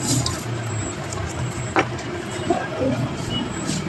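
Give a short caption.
Light clicks and taps of objects being handled and set down on a table.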